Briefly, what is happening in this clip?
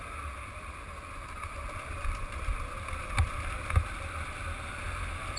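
Motorcycle engine running steadily on the move over a dirt track, with a low rumble throughout.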